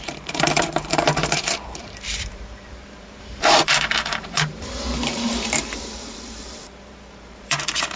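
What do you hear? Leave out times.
Scattered clicks, taps and scrapes of small metal parts being handled.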